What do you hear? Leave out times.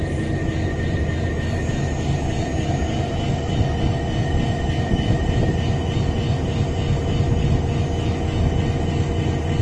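Diesel engine of a new GE GT38ACe (KAI CC 205) locomotive running steadily while the locomotive stands still.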